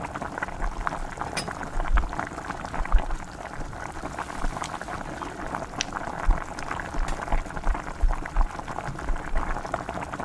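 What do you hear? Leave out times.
Curry broth boiling in a frying pan, bubbling steadily, with frequent low knocks and an occasional sharp click.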